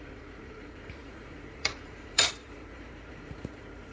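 A metal spoon knocking against a ceramic crock pot: two sharp clinks about half a second apart in the middle, the second louder with a short ring, then a couple of faint taps near the end.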